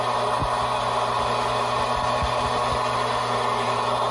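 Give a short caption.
Steady rushing noise of an electric fan or blower motor, with a low hum under it and a few faint knocks.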